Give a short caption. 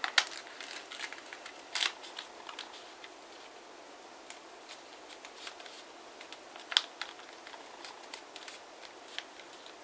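Hands folding and creasing a sheet of dark TANT origami paper.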